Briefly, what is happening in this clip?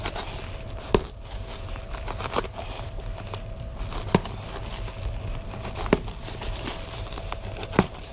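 Woven plastic sack crinkling as its stitched seam is pulled open by hand.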